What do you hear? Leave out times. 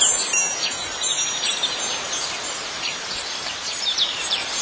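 Wind chimes ringing on and off.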